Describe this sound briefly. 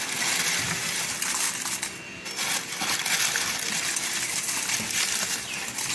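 Dry leaves crackling and rustling as a hand drops them into a plastic drum and presses them down, with many small crackles running on without a break.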